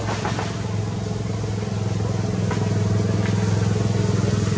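An engine running with a steady hum, slowly growing louder, with a few faint ticks.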